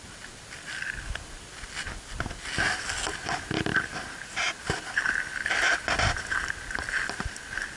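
Footsteps crunching on shingle: irregular crunches and clicks that grow busier about three seconds in.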